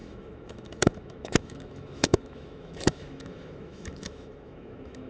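Computer keyboard keystrokes: a handful of separate, sharp key clicks spaced roughly a second apart, with a quick double click a little past two seconds in.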